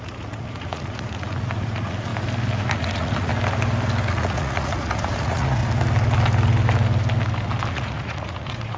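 A vehicle engine running with a low steady hum, under a dense fine crackling. Both grow louder to a peak about two-thirds of the way in, then ease off.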